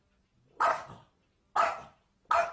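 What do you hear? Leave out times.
Dogs and cats fighting.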